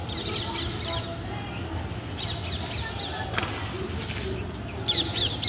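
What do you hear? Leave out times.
Birds calling in quick runs of short high chirps, in three bouts.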